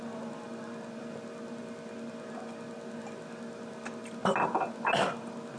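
A faint steady room hum, then about four and a half seconds in a brief scuffle and a single sharp clink, a drinking glass set down hard on a table.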